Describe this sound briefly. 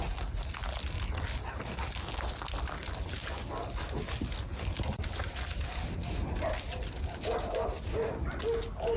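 Thick wet clay being scooped and pressed on by gloved hands, with soft slaps and squelches.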